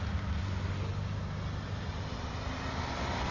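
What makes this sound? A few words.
car exhaust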